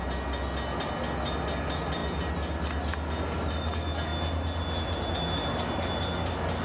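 Metrolink diesel push-pull commuter train of bilevel cars rolling slowly past, with a steady low engine rumble and a fast, even ticking of about five beats a second over it.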